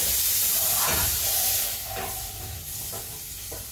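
A pan on the stove hisses and sizzles loudly, starting suddenly and dying down over about two seconds. A few light knocks follow.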